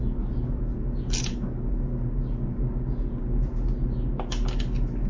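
A hand tool working the rear shock's mounting bolt on a mountain bike: a few short metal clicks and scrapes, clustered near the end, over a steady low hum.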